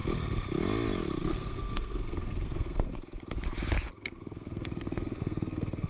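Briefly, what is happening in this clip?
Motorcycle engine running under way, its pitch rising and falling again and again as the throttle opens and closes, with scattered sharp knocks and rattles.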